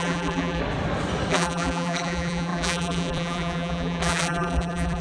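A few sharp taps of badminton rackets striking a shuttlecock, well spaced apart, over the steady hum of a large sports hall.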